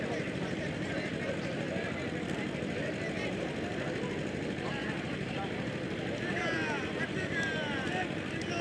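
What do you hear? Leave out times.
Crowd of spectators talking in a steady, indistinct murmur with a low rumble underneath.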